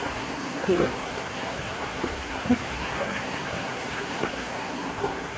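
Water rushing steadily down a rock chute in a small waterfall, an even rushing noise, with a few faint short sounds over it.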